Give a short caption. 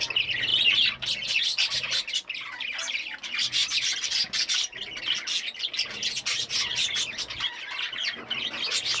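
Several budgerigars chirping and warbling in a continuous busy chatter.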